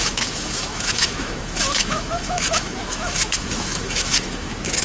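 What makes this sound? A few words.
knife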